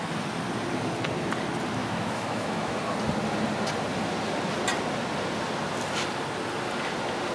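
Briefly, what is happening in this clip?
Steady rushing background noise with a few faint, light taps and clicks scattered through it.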